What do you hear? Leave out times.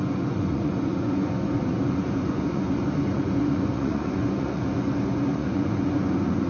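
Car driving along a road, heard from inside the cabin: steady, loud engine and road noise with no change in speed.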